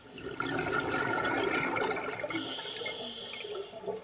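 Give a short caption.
Scuba regulator exhaust.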